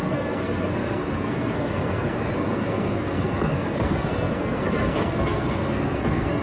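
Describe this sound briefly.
New York City Subway R160A-2 car running on the line, its rumble building steadily as the train picks up speed.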